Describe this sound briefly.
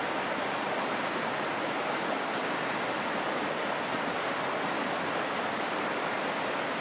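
Flooded creek rushing over rocks in white-water rapids: a steady, even rush of water that does not change.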